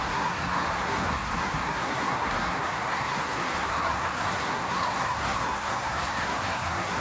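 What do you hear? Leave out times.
Steady motor-vehicle noise: a low engine hum under an even rush of road and tyre noise, holding constant.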